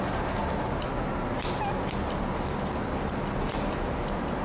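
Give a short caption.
Grooming scissors snipping the hair on a Yorkshire terrier's chin and jaw: about six short, crisp snips at uneven intervals.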